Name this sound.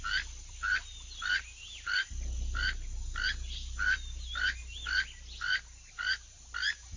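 frog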